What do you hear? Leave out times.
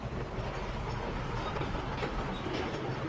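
Small crawler bulldozer's diesel engine running steadily under load, with a rattling clatter from its steel tracks.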